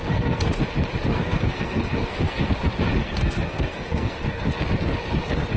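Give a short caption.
Wind buffeting the microphone of a moving e-bike, a dense, gusting rumble, mixed with road and traffic noise.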